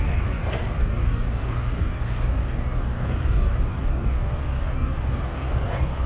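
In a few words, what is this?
dump truck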